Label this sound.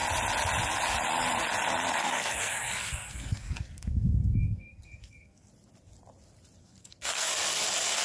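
chainsaw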